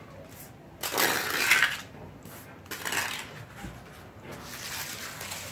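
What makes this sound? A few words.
trowel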